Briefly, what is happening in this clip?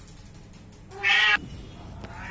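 A cat meowing.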